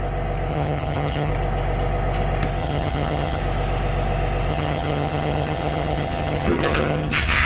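A motor runs with a steady drone, then cuts out about six and a half seconds in after a few sharp clicks, followed by a rush of hissing air near the end.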